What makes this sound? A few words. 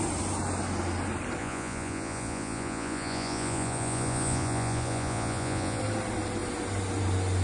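truck engine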